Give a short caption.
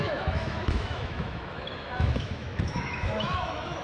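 Dodgeball players shouting and calling out over each other, mixed with scattered sharp thuds of rubber dodgeballs hitting players and bouncing on the hardwood court, echoing in a large gym hall.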